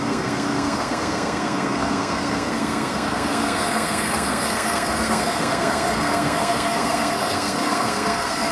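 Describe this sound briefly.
Peppercorn A1 steam locomotive 60163 Tornado and its coaches running slowly into a station, a steady rumble of wheels on rail that grows somewhat louder as the train draws closer.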